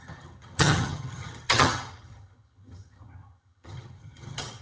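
Two loud clunks about a second apart, then softer knocks and rattles, as interior parts of a Mustang are worked loose and handled.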